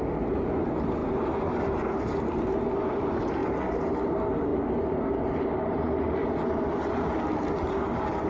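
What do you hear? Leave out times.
NASCAR Cup Series stock cars' V8 engines running at race speed, many cars heard together as one loud, steady drone.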